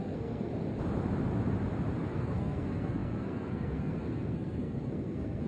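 Ocean surf washing steadily onto a sandy beach, a continuous wash of breaking waves, with wind rumbling on the microphone.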